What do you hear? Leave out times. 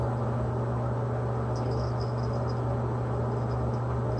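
A steady low hum with a constant background haze. Faint, short high-pitched ticks come a few times as a ferret and a kitten wrestle on a shaggy rug.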